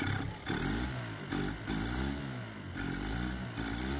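2000 Mercury (Yamaha-built) 25 hp BigFoot four-stroke outboard, a two-cylinder, revved up and down several times by hand at the carburettor throttle linkage, its pitch rising and falling with each blip. It picks up cleanly with no hesitation, a sign that it now runs properly.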